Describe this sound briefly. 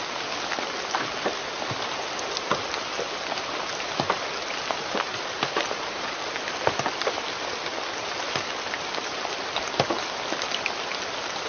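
Gentle, steady rain: an even hiss with many separate drops tapping sharply, scattered irregularly through it.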